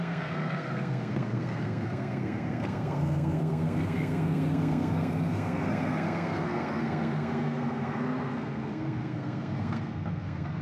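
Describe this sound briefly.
A pack of sprint car engines racing around a paved oval, several cars at once, their pitch rising and falling in waves as the field goes by.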